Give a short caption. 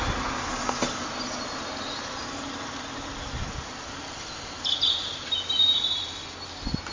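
Outdoor ambience: a low rumble with a few faint, high bird chirps.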